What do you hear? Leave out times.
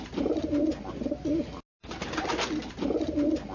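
Pigeon cooing.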